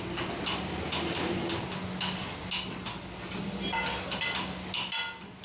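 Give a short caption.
Kitchen work.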